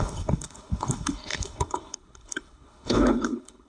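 Repeated clicking of the switch and knocks at the housing of an electric trailer tongue jack, with a louder knock about three seconds in. The jack is balky: it won't run reliably from the switch and only moves when the housing is smacked.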